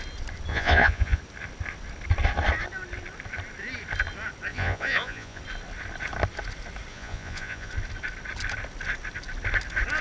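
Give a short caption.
Wind buffeting a close-held action camera's microphone in low gusts.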